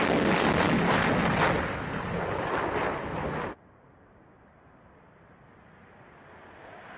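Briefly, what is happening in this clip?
F-15J Eagle's twin turbofan jet engines at take-off power.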